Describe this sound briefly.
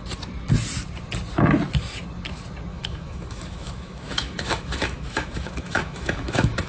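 A tarot deck being shuffled by hand, overhand: an irregular patter of cards sliding and slapping against each other.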